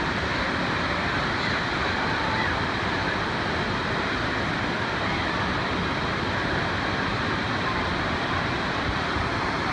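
Steady din of an indoor water park: rushing, spraying water from fountains and slides, with faint shouts of children.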